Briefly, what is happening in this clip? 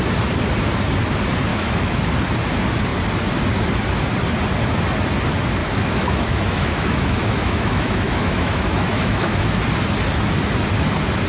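A river in full flood, bursting its banks after torrential rain, its muddy torrent rushing across a street in a steady, unbroken noise of turbulent water.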